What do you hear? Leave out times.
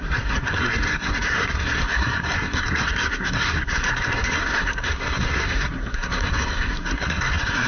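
Strong wind buffeting a body-worn camera's microphone: a loud, steady rumble that turns choppier.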